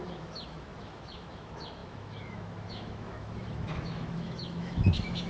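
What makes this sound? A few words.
bird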